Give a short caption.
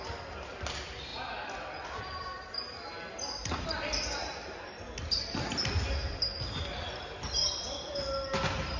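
Indoor volleyball play in a gymnasium: repeated ball strikes and bounces on the hardwood court, short high squeaks of sneakers, and players shouting and calling out, all echoing in the large hall.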